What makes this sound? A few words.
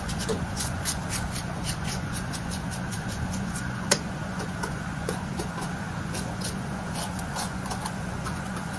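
knife cutting onion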